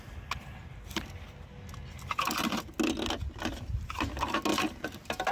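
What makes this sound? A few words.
battery pack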